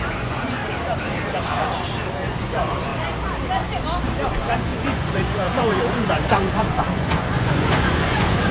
Walking in the traditional market
Rode NT4+Zoom H4n
New Taipei City, Taiwan, 15 March 2012